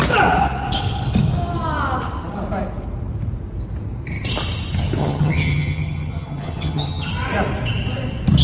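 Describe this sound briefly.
Badminton rally in a large indoor hall: sharp racket strikes on a shuttlecock and footfalls on a wooden court, with short squeaks of rubber-soled shoes and players' voices in between.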